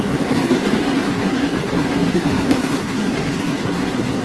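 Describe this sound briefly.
New York City Subway train running into the station and past close by.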